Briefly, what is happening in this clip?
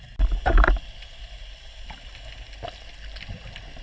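Muffled underwater sound recorded from inside a diving camera housing: a steady low rumble of moving water, with knocks and clicks from handling the speargun and the fish.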